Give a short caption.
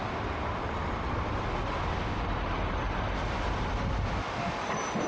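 Embraer ERJ-145 regional jet's twin rear-mounted turbofans running as it rolls along a wet runway: a steady rumble of jet engine noise.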